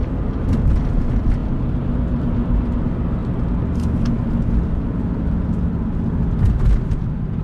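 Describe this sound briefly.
Cabin sound of a 1997 BMW E36 M3's S52 naturally aspirated straight-six pulling under acceleration, automatic gearbox in sport mode, over steady road and tyre rumble.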